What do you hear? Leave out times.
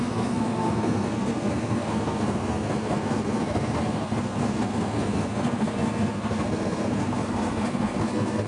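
Twin-turbocharged V8 in a Fox-body Ford Mustang idling steadily, with no revs.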